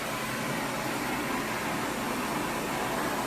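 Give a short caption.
Forced-air dog dryer blowing steadily through its hose onto a wet dog's coat: a loud, even rush of air with a steady motor hum underneath.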